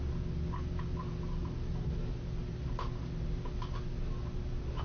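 Light clicks and taps of small metal parts and tools being handled while an airgun is taken apart, with one sharper click about three seconds in. A steady low hum runs underneath.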